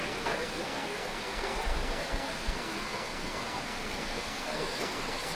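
Crowd murmur: many people talking at once as they walk. It is a steady, dense wash of overlapping voices with no single speaker standing out.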